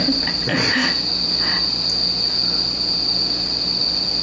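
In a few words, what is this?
laughter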